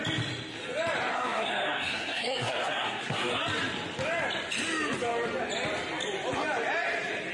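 Basketball bouncing and sneakers squeaking on a hardwood court in an echoing gym. There are many short squeals and scattered knocks, with players' voices in among them.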